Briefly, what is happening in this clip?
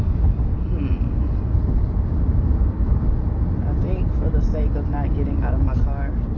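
Steady low rumble of road and engine noise inside the cabin of a moving car.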